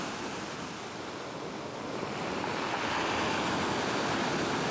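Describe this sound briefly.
Storm surf breaking on a pebble beach.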